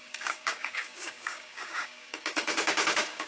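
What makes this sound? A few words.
saw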